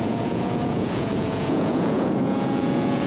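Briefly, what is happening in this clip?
BMW S1000RR inline-four sportbike engine under hard acceleration, its pitch climbing and dropping back at each upshift, over a constant rush of wind.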